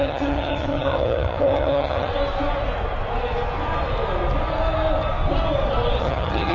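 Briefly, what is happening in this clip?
A race announcer's voice over the track loudspeakers calling the finish of a turf horse race, with drawn-out, gliding words, over a steady low rumble of background noise.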